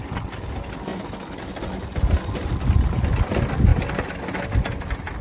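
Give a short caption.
Electric go-kart driven by a car alternator converted to a motor, running steadily as it rolls along a wet tarmac lane, with tyre noise and irregular low rumbles.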